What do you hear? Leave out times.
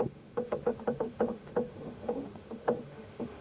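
Irregular small knocks and slaps of water against a moored boat's hull.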